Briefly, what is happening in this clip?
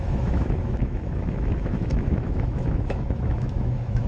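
Steady wind buffeting the microphone of a camera on a racing road bicycle moving at speed, mixed with the rumble of tyres on the road.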